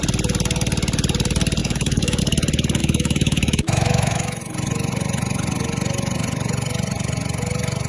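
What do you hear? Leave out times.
Motorboat engine running steadily with a low drone.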